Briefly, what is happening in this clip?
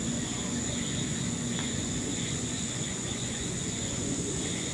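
Evening insects keep up a steady high-pitched drone.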